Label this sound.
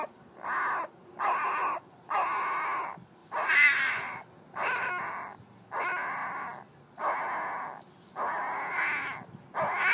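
puppy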